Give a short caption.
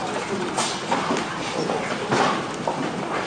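Low murmur of children's and audience voices.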